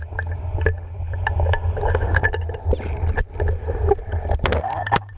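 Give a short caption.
Underwater sound picked up by a GoPro Hero 2 in its waterproof housing on a cod jigger being hauled up: a muffled rumble of moving water with a steady hum and many clicks and knocks from the jigger and line.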